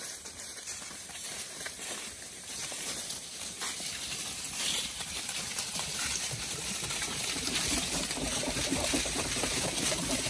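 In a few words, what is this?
goat hooves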